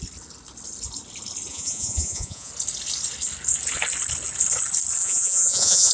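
Water gushing from a siphon-fed jet and spraying onto a small water turbine wheel. It starts as a faint trickle, then from about two and a half seconds in grows into a loud, steady hiss of spray.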